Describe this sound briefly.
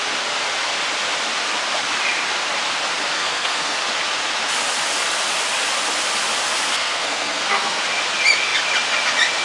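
Steady, even rushing noise throughout.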